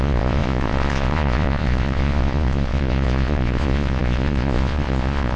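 Open-top safari jeep driving along a rough dirt track: steady engine and tyre rumble mixed with wind buffeting the microphone, and faint knocks from the bumpy ride.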